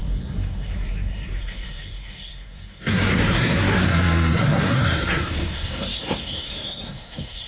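Outdoor savanna ambience: a steady high insect chirring over a low rumble. About two and a half seconds in, the sound cuts abruptly to a louder take of the same ambience, with a stronger low rumble, which then slowly fades.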